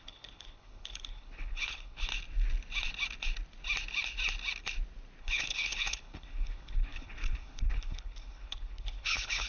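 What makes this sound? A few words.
airsoft gun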